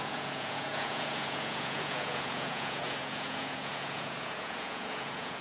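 Engine of an old truck running steadily as it rolls slowly past close by, over a steady rush of street noise, easing off a little near the end.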